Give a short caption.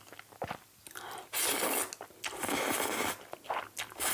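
Close-miked eating: chewing and crunching of fried dumplings and instant ramen noodles, with small wet clicks throughout.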